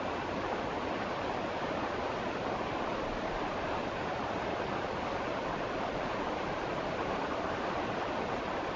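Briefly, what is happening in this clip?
River flowing with a distant waterfall: a steady, even rush of water that neither swells nor breaks.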